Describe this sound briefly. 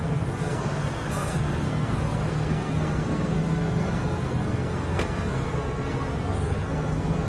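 Road traffic: car engines running in slow street traffic, a steady mix of engine hum and road noise.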